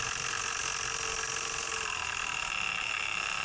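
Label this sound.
electric motor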